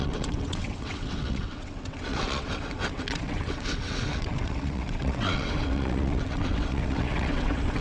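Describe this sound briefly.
Wind buffeting the microphone as an electric mountain bike rolls over a dirt singletrack, with a steady low hum from its drive motor under pedal assist. Tyre rumble on the dirt and short knocks and rattles from the bike over bumps.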